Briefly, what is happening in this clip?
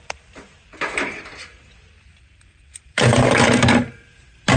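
Electric-motor rotors, some with rusted steel end caps and pulleys still on, dropped one after another into a plastic bucket, clunking and clattering.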